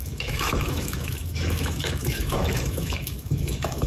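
Wooden spatula stirring a creamy macaroni and vegetable soup in a nonstick pan: faint wet sloshing and squelching, with a soft knock near the end.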